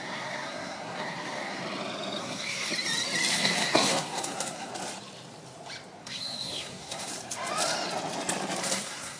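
Brushless electric motor of a Traxxas Stampede VXL RC monster truck whining, its pitch rising and falling with the throttle as the truck speeds up and slows. It is loudest around three to four seconds in, with a sharp rising whine a little after six seconds.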